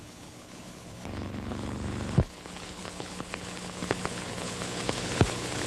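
Background noise of an old off-air videotape recording with no programme sound. A faint hiss gives way about a second in to a steady buzzing hum, and sharp clicks come near the middle and again near the end.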